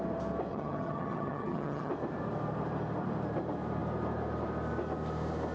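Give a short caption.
KiHa 100 diesel railcar running along the line, heard from the driver's cab: a steady diesel engine drone and the rumble of the wheels on the rails, with a faint whine that rises slowly in pitch.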